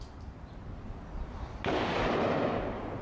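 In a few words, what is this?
pistol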